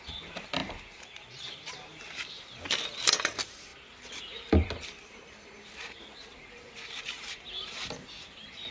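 Scattered knocks and clicks of long white plastic water pipes being handled and fitted together, with one sharp, much louder thump about four and a half seconds in.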